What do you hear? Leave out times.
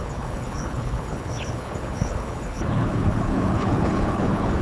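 Insects trilling steadily in a high thin tone.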